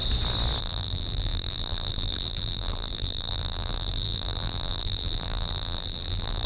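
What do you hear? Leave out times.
Steady chorus of night insects such as crickets, a continuous high buzz in two close pitches.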